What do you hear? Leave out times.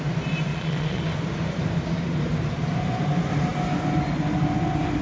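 Steady indoor background noise with a continuous low hum, with faint thin tones drifting in and out above it.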